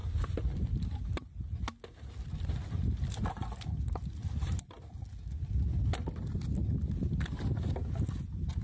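Plastic bottles and a plastic sack crinkling, crackling and clicking as litter is picked up and bagged, over a heavy, uneven low rumble.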